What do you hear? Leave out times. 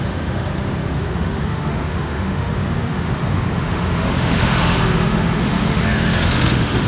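Light street traffic at an intersection: a steady low rumble, with motorbikes passing one at a time, each swelling up and fading away, about five passes in all.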